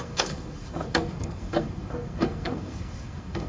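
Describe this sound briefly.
Metal clicks and clunks from the chrome levers and valve handles on a fire truck's pump panel as they are worked by hand.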